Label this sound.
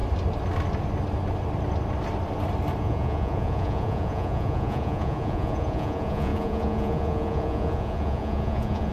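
bus engine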